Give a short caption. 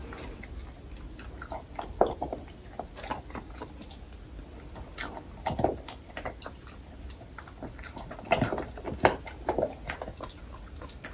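Working cocker spaniel eating dry kibble from a bowl: faint, irregular crunching and chewing with small clicks.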